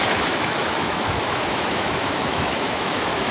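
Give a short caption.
Rushing water of a fast, turbulent river, running steadily and swelling a little louder a few times.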